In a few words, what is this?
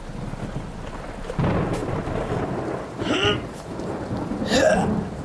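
rain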